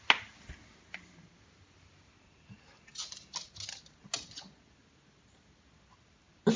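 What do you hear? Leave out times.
Small Maltese dogs moving about at a glass door: scattered light clicks and taps of claws on a wooden floor.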